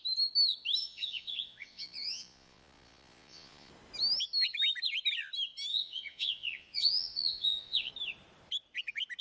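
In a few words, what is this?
songbird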